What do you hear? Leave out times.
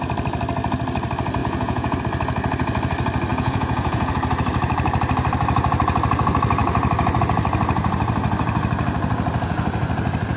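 Power tiller's single-cylinder diesel engine running with a fast, even chugging as it works through a flooded paddy field on a trial run after repair.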